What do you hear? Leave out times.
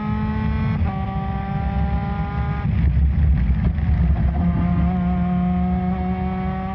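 Superkart's 250 cc two-stroke twin-cylinder PVP engine at racing speed, its pitch climbing again and again as it pulls through the gears, dropping back sharply at each shift or lift-off.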